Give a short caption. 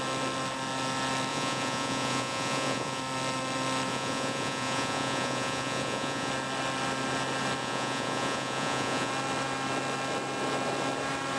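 A model flying wing's motor and propeller, heard from the camera on board in flight: a steady droning whine over rushing air.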